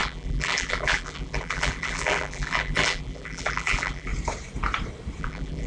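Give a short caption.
Yellow padded mailer and the wrapping inside being handled and pulled open: a run of crinkling and crackling.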